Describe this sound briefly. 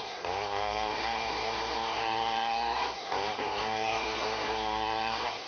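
Stihl 070 two-stroke chainsaw at full throttle ripping a log lengthwise.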